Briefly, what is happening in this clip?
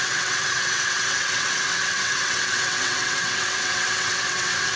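Corded electric drill clamped in a bench vise, running steadily with a constant motor whine. It serves as a makeshift lathe: a hand-held tool scrapes against the spinning bolt as it is turned down into a PCP valve.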